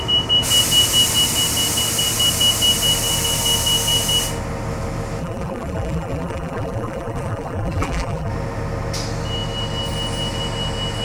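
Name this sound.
bus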